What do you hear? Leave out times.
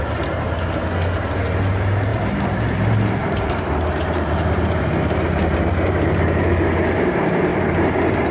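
Large-scale model steam train running along its track.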